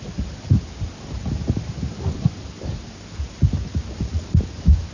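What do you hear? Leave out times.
Irregular low thuds and knocks from a cardboard box and its contents being handled close to the microphone.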